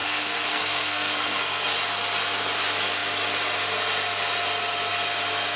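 XL-10B rotary vial filling, stoppering and capping machine running: a steady mechanical whir with a constant low hum and a high hiss.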